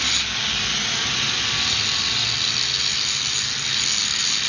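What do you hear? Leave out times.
About a dozen ringing hammer blows on steel in two quick runs.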